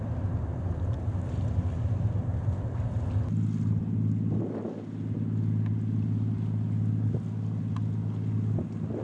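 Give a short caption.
Jet airliner engines under heavy wind noise on the microphone. First comes the steady rumble of a Boeing 737-800 landing.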